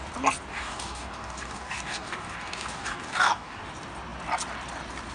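French bulldogs play-wrestling, making a few short dog vocal sounds, the loudest about three and a half seconds in.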